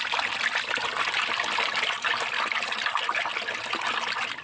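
Water sloshing and splashing in a shallow plastic tub as a hand swishes and scrubs a toy vehicle through it, a busy run of small splashes that eases off near the end.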